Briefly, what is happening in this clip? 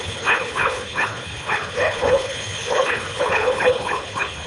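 A dog barking and yapping over and over in short, quick calls.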